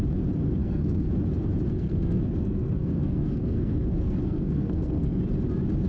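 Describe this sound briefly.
Cabin noise of an ANA Boeing 787 with Rolls-Royce Trent 1000 engines at takeoff power during the night takeoff run and climb-out. A steady, loud, deep rumble of engines and rushing air heard inside the cabin.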